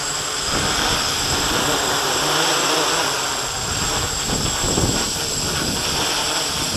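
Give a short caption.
Q450 quadcopter's electric motors and propellers buzzing as it flies in gusty wind, with wind buffeting the microphone in uneven surges.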